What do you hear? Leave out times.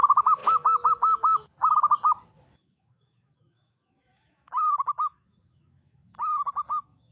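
Zebra dove (perkutut) singing: short bursts of quick, rapidly repeated cooing notes.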